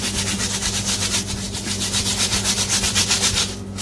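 Gloved fingertips rubbed quickly together, about eight scratchy strokes a second, sifting glitter down onto a soap loaf; the rubbing stops briefly near the end.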